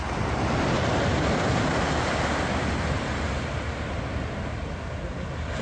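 Small waves breaking and washing up a sandy beach, the wash swelling about a second in and slowly fading, with a low wind rumble on the microphone.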